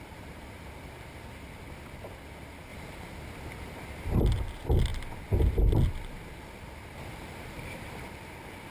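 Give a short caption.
Bumps, knocks and rattles of gear being handled on a plastic fishing kayak, loud because the camera is mounted on the hull.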